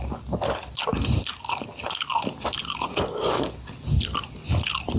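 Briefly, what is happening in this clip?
Close-miked mouth sounds of a person eating soupy noodles.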